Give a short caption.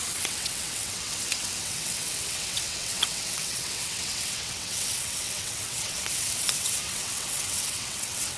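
Snails roasting on skewers in a wood fire's embers.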